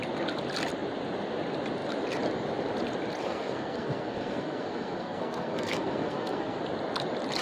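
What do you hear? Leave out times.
Water lapping and sloshing against a small wooden outrigger canoe, a steady wash.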